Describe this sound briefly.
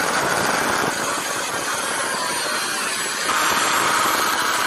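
Angle grinder cutting through a steel angle profile clamped in a vise.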